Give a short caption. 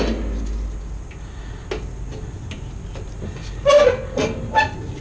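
Sharp knocks and clatter of hand tools and hands working on a breaker panel's sheet-metal cover.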